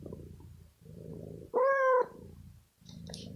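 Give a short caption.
Domestic cat purring close up, in short stretches with brief breaks between them, while mouthing a fleece sweater.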